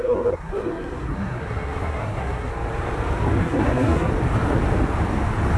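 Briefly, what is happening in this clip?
Mitsubishi Pajero Sport SUV climbing a snowy slope under hard throttle, engine revving and tyres churning snow, getting louder as it comes close.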